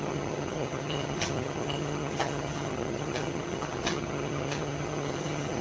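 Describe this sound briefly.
Front-loading washing machines tumbling a wet load in the wash phase of a quick 15-minute program: a steady motor hum with water noise and scattered sharp clicks throughout.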